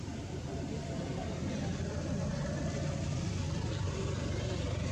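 Low, steady rumble of a motor vehicle's engine running nearby, slowly growing louder.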